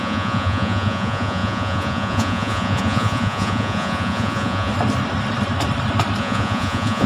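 Wooden spoon stirring thick sticky glutinous rice in a stainless steel pot, with a few faint knocks against the pot, over a steady low rumble.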